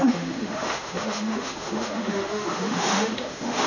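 A woman clearing her throat, loud and short, right at the start, followed by quiet talk and murmuring voices.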